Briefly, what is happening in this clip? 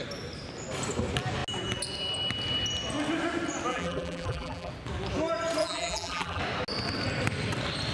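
Live basketball game sound in a large gym: a basketball bouncing on the court among players' voices calling out, all echoing in the hall.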